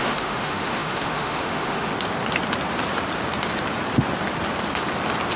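Rain recording: a steady patter of rain with scattered louder drops, cutting off abruptly near the end.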